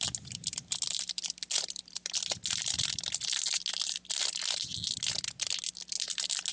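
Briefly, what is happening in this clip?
Foil wrapper of a Pokémon TCG Vivid Voltage booster pack crinkling and tearing as it is opened.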